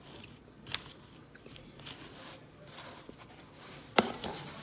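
A spoon scooping through an acai bowl in a paper cup: soft scrapes with a few quiet clicks, and a sharper knock about four seconds in.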